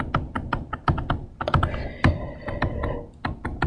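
Stylus tapping and scratching on a tablet screen during handwriting: irregular light clicks, several a second.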